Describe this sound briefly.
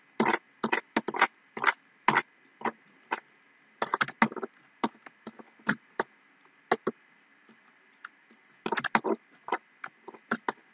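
Computer mouse buttons clicking: irregular single clicks and quick pairs and clusters, over a faint steady background hiss.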